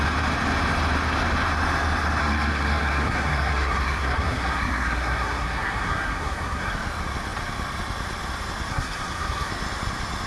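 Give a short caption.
Motorcycle running along the road with wind noise on the microphone.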